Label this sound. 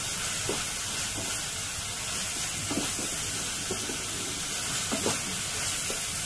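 frying food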